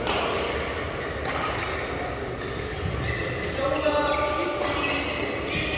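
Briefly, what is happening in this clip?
Badminton play in an echoing sports hall.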